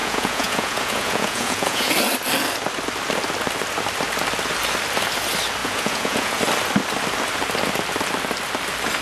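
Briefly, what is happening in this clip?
Heavy rain pouring steadily.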